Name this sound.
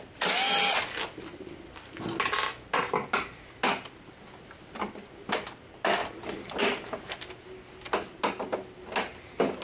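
cordless drill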